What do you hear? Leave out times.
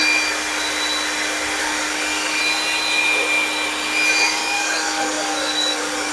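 Cordless drill running steadily, spinning an engine valve against a red abrasive cleaning pad held on the valve head to scrub off carbon before lapping. A steady motor whine that shifts slightly in pitch and strength now and then.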